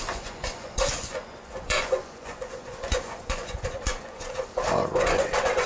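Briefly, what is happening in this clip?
A spoon stirring and scraping cornmeal sauteing in beef fat in a stainless steel pot, with irregular clinks and scrapes against the pot.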